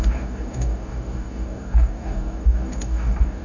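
A few scattered clicks of a computer mouse over a low steady background hum.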